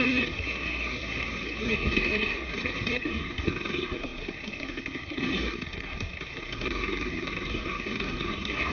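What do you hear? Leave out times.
KTM 300 two-stroke enduro dirt bike's engine revving up and down over and over as it is ridden on a trail, pitch sweeping up with each blip of throttle and falling back, recorded on the bike.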